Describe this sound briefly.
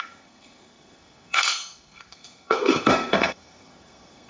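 Kitchen handling sounds: short knocks and clinks of a wooden spoon, a glass bowl and bottles and containers being picked up and set down while a sauce is measured into the bowl, in about four groups.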